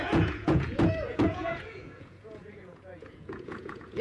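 Voices and several sharp knocks of box lacrosse play, sticks and ball, during the first second and a half, then quieter play with a few faint knocks.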